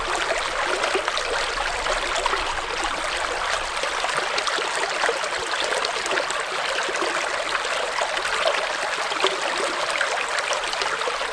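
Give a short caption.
Shallow stream running over and between rocks: a steady rushing of water flecked with fine splashing.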